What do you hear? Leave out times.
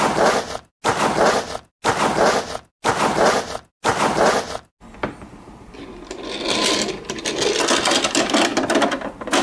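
Small plastic toys being handled on a tabletop: a toy bus rolled and set down, and the toy garage's plastic roll-up doors clicking and rattling.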